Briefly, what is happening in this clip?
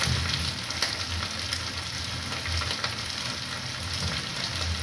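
Minced meat sizzling in a frying pan on a gas stove: a steady frying hiss dotted with small crackles.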